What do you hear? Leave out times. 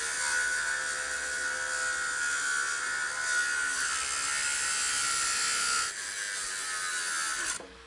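Angle grinder with a cut-off disc slicing through the steel wall of a large metal drum: a loud, harsh grinding with a steady whine.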